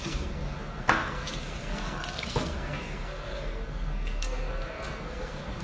Descripción
Sonido tónico: líquidos
Señal sonora: Puertas cerrándose, canillas, inodoro
Micrófono dinámico (Celular)
Altura 1.20 cm
Duración 3:13
Grabado por Luis Miguel Henao y Daniel Zuluaga Pérez
Región Andina, Colombia